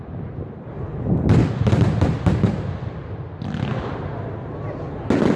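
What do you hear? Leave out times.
Aerial firework shells bursting in a display.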